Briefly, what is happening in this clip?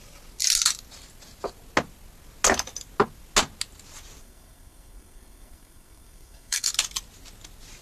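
Restored axe chopping into thin wooden boards: a series of sharp, irregularly spaced chops, with crackling as the wood splits apart.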